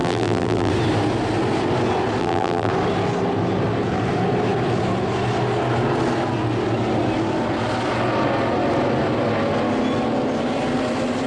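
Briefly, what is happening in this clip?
Dirt-track Sport Modified race cars' V8 engines running on the oval, a loud, steady drone with no breaks.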